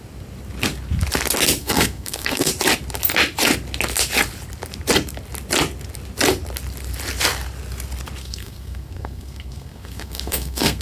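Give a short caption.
Glossy slime being squeezed and kneaded by hand, with trapped air popping out in quick clusters of sharp clicks and crackles and short pauses between the clusters.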